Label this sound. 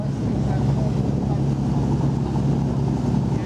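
boat engine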